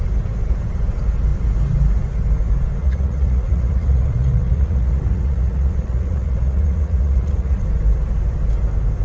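Steady low rumble of a car's engine and tyres heard from inside the cabin as it drives slowly along a road.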